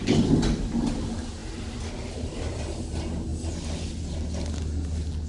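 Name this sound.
lift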